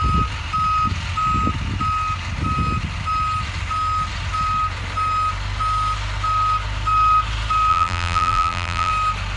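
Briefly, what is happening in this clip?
Box truck's reversing alarm sounding steady, evenly spaced single-pitch beeps as the truck backs up, over the low running of its engine.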